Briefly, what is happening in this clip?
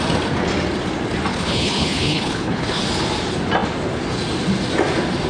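Passenger railway coaches rolling slowly along the platform.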